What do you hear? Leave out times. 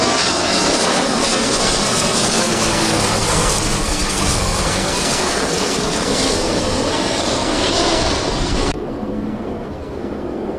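Twin-turboprop aircraft with landing gear down flying low overhead: engine and propeller noise builds up, peaks and falls in pitch as it passes.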